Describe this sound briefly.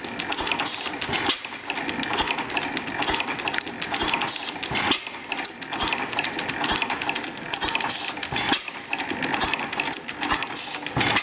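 5 HP Springfield hit-and-miss gas engine running under its governor.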